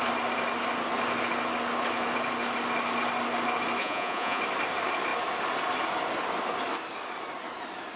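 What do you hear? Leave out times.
Metal lathe running, turning the face of a dividing-head plate hub with a steady machine whine and hum. About 19½ s in the sound drops slightly and changes.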